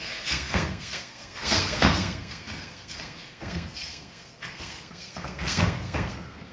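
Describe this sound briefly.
Boxing gloves landing punches in a sparring exchange.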